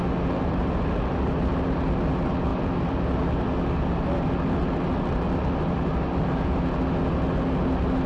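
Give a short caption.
Microlight aircraft in flight, heard from inside its open, tube-framed cockpit: a steady engine and propeller drone mixed with rushing air.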